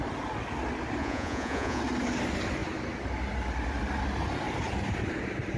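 Street traffic: a car drives past on the road alongside, with a rumble of wind on the microphone.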